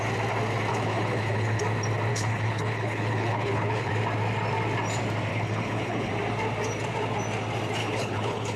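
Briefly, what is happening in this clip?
Diesel engine of heavy construction machinery running steadily.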